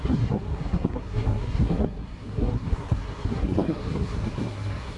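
Open-sided parking-lot tram running along the pavement, heard from a seat on board: a steady low rumble of the tractor unit and tyres with irregular knocks and rattles from the cars.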